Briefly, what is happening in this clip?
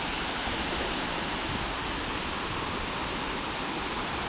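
Waterfall: falling water rushing in a steady, even hiss.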